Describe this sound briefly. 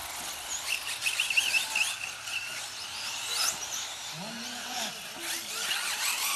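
Several electric RC buggies racing on a dirt track, their motors whining high and rising and falling in pitch as they accelerate and slow, over a steady hiss.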